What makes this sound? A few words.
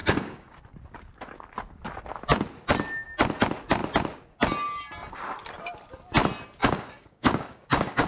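pistol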